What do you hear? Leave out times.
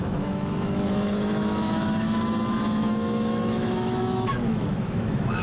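Inside the cabin of a 1200 hp Mitsubishi 3000GT VR-4: its turbocharged V6 runs steadily.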